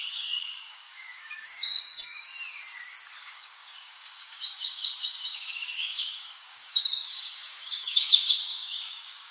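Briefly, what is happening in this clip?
Songbirds singing: a busy string of chirps, trills and short whistled phrases.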